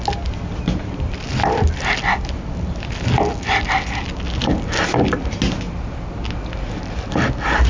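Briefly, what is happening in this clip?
Kitchen knife cutting on a wooden cutting board: slicing homemade bread.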